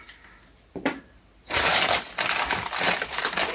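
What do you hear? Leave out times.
Cardboard packing box and plastic bag handled while unpacking a 5-gallon resin jug: a few sharp knocks.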